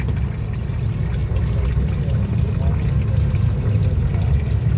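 Aquarium water pouring and trickling steadily, over a continuous low rumble.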